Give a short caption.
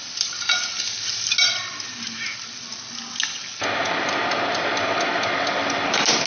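Stainless metal tongs clicking against the wire rack of a halogen convection oven as pieces of grilled pork neck are turned, with faint sizzling.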